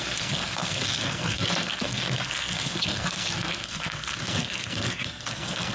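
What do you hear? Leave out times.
Gloved hand mixing thick chili-pepper kimchi seasoning paste in a stainless steel bowl: wet squishing and smacking with many small clicks.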